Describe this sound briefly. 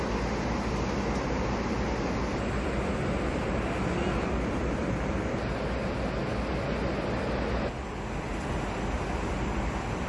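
Steady rushing drone of a jet airliner's cabin in flight.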